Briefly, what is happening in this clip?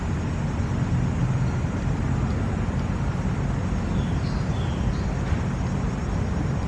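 Steady low rumble of city traffic.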